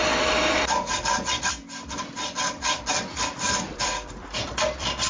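Loose hacksaw blade, free of its frame, sawing by hand through the steel sleeve of an old trailing-arm bushing to cut it out. The strokes come about three a second, after about a second of loud continuous noise at the start.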